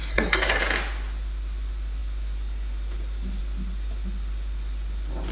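A roll of tape set down on a hard tabletop: a sharp knock followed by a quick rattle that dies away within about a second. Near the end there is a faint rustle of rope being handled, all over a steady low hum.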